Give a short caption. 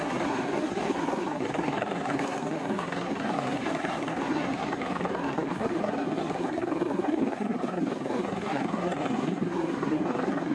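Eurocopter Tiger twin-engine attack helicopter flying low nearby, its four-blade rotor chopping steadily with a faint high whine, the sound holding at one level throughout.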